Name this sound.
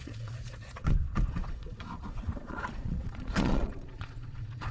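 thump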